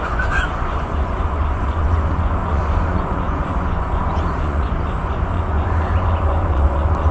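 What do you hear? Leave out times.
Outdoor ambience at a waterside.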